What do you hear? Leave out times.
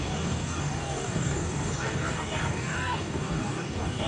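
Steady drone of many motorcycle engines and wind rushing past the microphone while riding in a crowded convoy, with repeated short shouts and whoops from the riders throughout.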